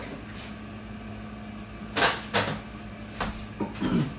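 Refrigerator door being opened and shut as a carton is put away: two sharp knocks about two seconds in, then a few lighter knocks and clicks.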